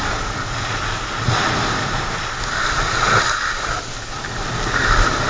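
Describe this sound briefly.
Edges carving turns on packed piste snow.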